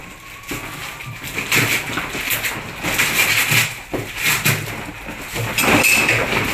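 Crinkling and rustling of gift wrapping paper and a plastic bag as parcels are torn open and handled, in irregular crackles, loudest near the end.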